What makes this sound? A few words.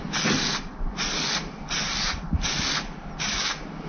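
spray paint can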